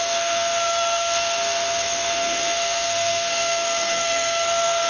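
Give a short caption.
Handheld electric paint spray gun running, a steady motor whine over a strong rush of air as it sprays a black leather shoe.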